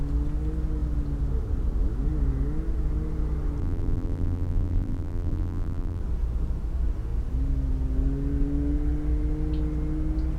Grožnjan, Croatia - at the edge of the small city
before sundown, winter time, distant trunks sawing, water drippings